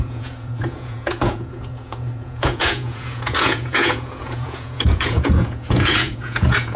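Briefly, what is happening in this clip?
Metal case and red battery base of a vintage General Electric portable radio being handled and fitted back together: irregular metallic clicks, clanks and knocks in short clusters.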